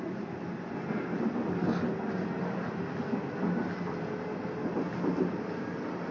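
Electric commuter train running at speed, heard from inside the carriage: a steady rumble of wheels on rail with a low steady hum underneath.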